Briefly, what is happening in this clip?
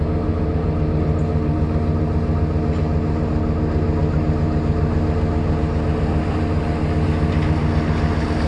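Diesel engine of a vaporetto (Venetian water bus) running steadily with a low, even hum.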